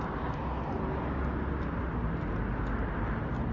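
Street traffic: a steady wash of car engine and tyre noise with a low rumble.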